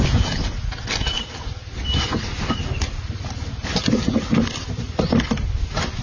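Mesh netting of a fish trap being handled and pulled, with irregular rustles and knocks, over a steady low rumble.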